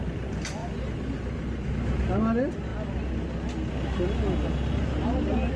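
A police jeep's engine idling with a steady low rumble, heard from inside the vehicle, under the voices of people talking around it.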